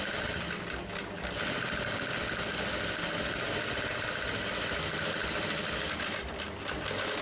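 Industrial single-needle lockstitch sewing machine running fast and steadily, its needle strokes repeating rapidly as it stitches along the edge of a lapped seam, easing off near the end.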